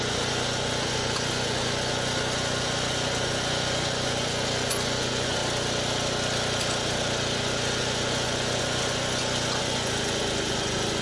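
Portable generator engine running steadily with an even hum; its pitch drops slightly about nine and a half seconds in.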